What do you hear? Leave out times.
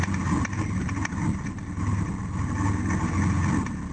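ATV engine running steadily.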